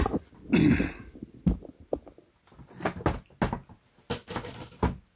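Cardboard model-kit boxes and a poster being handled and set onto plastic shelving: a string of irregular thumps, taps and rustles, with a louder rustling rush about half a second in.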